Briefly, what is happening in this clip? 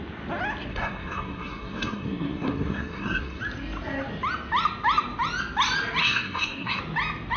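Young German Shepherd puppy crying in short, high squeals.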